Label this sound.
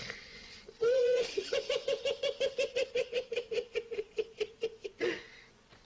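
laughter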